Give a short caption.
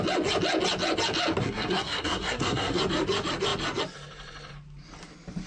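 Hand file scraping back and forth on metal, taking off a burr, in three spells broken by short pauses.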